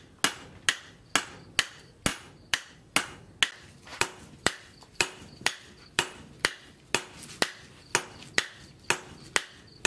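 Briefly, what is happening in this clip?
Hand-forging a red-hot steel machete blank.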